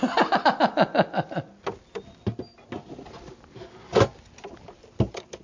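Handling noises while equipment is set up: a quick run of falling squeaks, then light clicks, one sharp knock about four seconds in and a dull thump near the end.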